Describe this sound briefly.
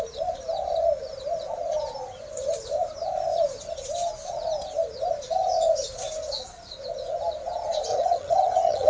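Many caged spotted doves cooing at once in overlapping calls.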